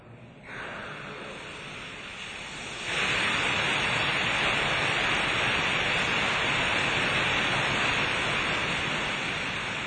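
Water jetting from a pipe high on the wall into a concrete immersed-tunnel segment, a steady rush and spatter that starts about half a second in, jumps to full flow a couple of seconds later, then fades and cuts off near the end. The segment is being flooded with ballast water to sink it.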